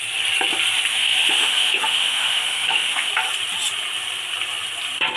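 A hot pot sizzling steadily as spiced meat is scraped into it from a steel pan and stirred into the rice with a metal spoon. A few light knocks of the spoon against the pans come through the sizzle.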